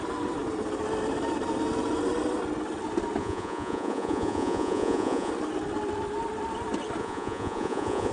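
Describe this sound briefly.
Electric drift kart's brushless motor whining at speed, its pitch rising and falling as the throttle comes on and off through the drifts.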